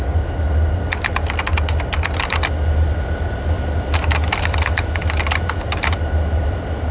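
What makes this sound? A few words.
hum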